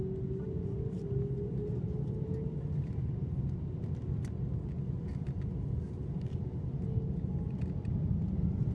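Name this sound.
jet engine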